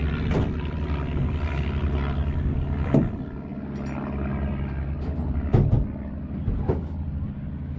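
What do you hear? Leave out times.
Harvard's Pratt & Whitney R-1340 Wasp nine-cylinder radial engine idling on the ground, a steady low-pitched run heard from the open cockpit.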